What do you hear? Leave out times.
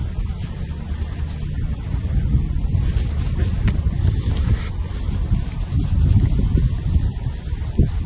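Wind buffeting the microphone in a steady low rumble, with faint scratching as gloved fingers rub dirt off a small metal find.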